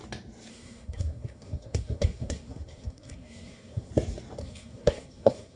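Pancake batter being stirred in a plastic mixing bowl: irregular soft scrapes and knocks of the utensil against the bowl, with a few sharper clacks in the second half.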